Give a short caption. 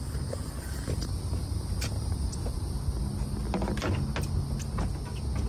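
Steady low wind rumble on the microphone, broken by a few sharp knocks.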